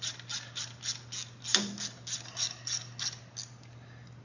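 Hand ratchet clicking steadily, about four clicks a second, as it runs the freshly lubed bolt into the cam sprocket of a Harley-Davidson Twin Cam; the clicking stops about three and a half seconds in.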